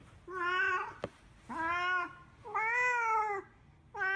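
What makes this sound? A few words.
cat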